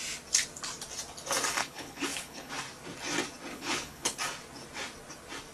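Chewing a mouthful of crispy toasted garlic bread: irregular crunches, about two a second.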